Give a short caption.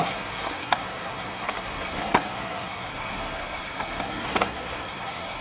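BMW 523d's 2.0-litre four-cylinder turbodiesel revved in Park, heard from inside the cabin. The revs rise to about 1,800 rpm and fall back in an unhurried, diesel-like way, the sound staying subdued, with a few light clicks along the way.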